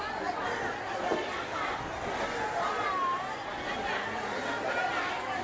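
Crowd of vendors and shoppers at a busy fish market chattering, many voices overlapping in a steady babble.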